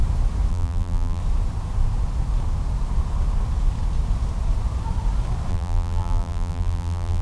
23:03 Berlin, Tempelhofer Feld